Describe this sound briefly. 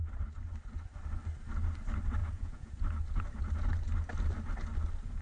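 Mountain bike descending a rough, rocky dirt trail, recorded on a bike-mounted action camera: steady wind buffeting the microphone with continuous rattling and clattering of the bike over stones.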